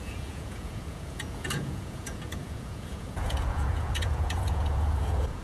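Light metallic clicks and taps as a spirit level and small clamp are fitted onto a band sawmill blade, a few at a time. About halfway through, a low rumble comes in and lasts roughly two seconds.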